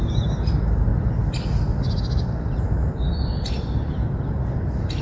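A few short bird chirps and one quick trill over a steady low rumble.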